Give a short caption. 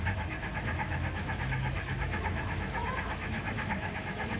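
Small amusement-park ride train running along its track: a steady rumble and rattle of wheels and drive, heard from the front of the train.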